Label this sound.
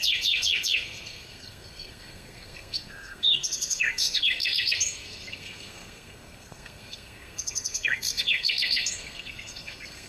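bird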